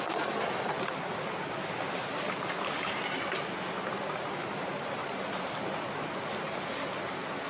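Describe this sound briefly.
Steady high-pitched chorus of insects, with a few short sharp clicks over it.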